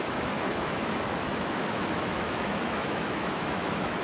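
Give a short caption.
Steady rushing of water.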